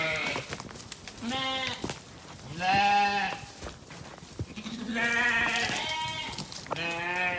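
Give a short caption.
A flock of sheep bleating over and over, one call after another from several animals, each a wavering, quavering bleat.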